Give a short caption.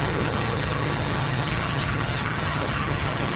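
Diesel-engined wood chipper running at full revs, loud and steady with the rush of its spinning rotor.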